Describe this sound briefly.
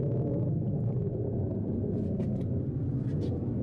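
Military aircraft passing overhead.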